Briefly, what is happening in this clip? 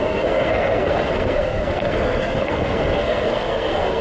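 Skis running over groomed, packed snow at speed, a steady scraping hiss mixed with wind noise on the camera's microphone.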